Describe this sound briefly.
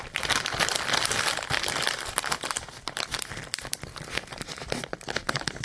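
Clear plastic zip-top bag crinkling as it is handled, a continuous rustling crackle of many small clicks.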